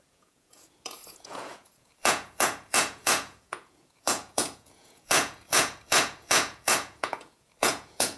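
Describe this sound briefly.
Hand hammer striking a red-hot steel bar on an anvil.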